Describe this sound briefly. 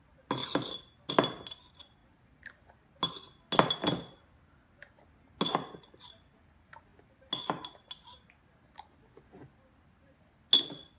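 A metal spoon clinking against the inside of small glass baby-food jars as a toddler scoops: irregular sharp clinks, often two or three in quick succession, each ringing briefly.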